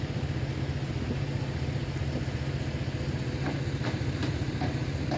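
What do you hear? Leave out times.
Steady low hum of an idling engine.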